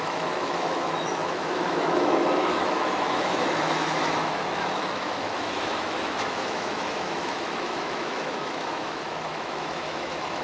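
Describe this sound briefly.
Distant aircraft engine droning steadily overhead, mixed with wind noise on the microphone.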